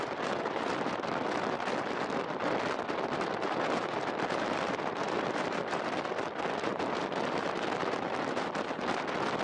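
Strong wind rushing in through an open balcony door, a steady dense rush with constant buffeting on the microphone.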